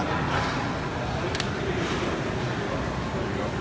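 Background noise of a busy gym: a steady low rumble with indistinct voices, and one sharp click about one and a half seconds in.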